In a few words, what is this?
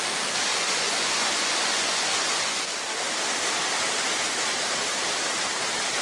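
rain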